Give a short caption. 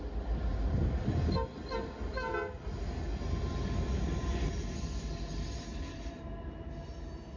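Norfolk Southern westbound intermodal train led by an EMD SD70ACe with GE units behind, approaching and growing louder as the diesel locomotives run past.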